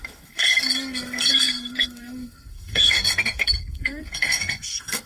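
Light clinks and rattles of metal and glass dishes and utensils. A long, steady, held call sounds about a second in, and short rising calls come near the end.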